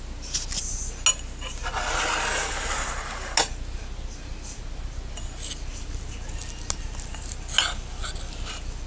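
Metal spoon clinking against a white ceramic ramekin of blueberry cobbler, three sharp clinks with the loudest near the middle, and a soft scrape between the first two.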